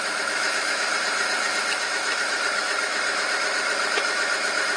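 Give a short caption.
Oil film strength test machine running steadily: its electric motor drives a rotating roller rubbing against a metal test sample in a cup of 5W-30 engine oil heated to about 100 °C, a continuous whine with many fixed tones.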